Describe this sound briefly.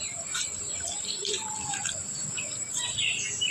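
Birds calling against a quiet background.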